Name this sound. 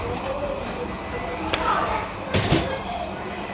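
voices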